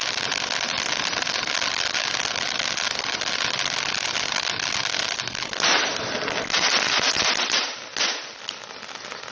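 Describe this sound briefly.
Train-shaped toy firework spraying silver sparks with a steady hiss, broken by a few sharp pops.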